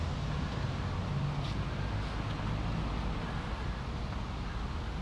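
Steady low outdoor rumble: wind on the microphone mixed with road traffic, with a few faint ticks.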